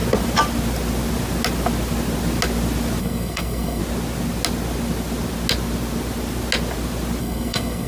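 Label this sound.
rotary knob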